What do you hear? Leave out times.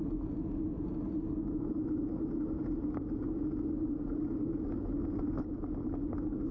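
Steady, loud rumble of wind and road noise picked up by a bike-mounted camera while riding a folding bike along a paved bike lane.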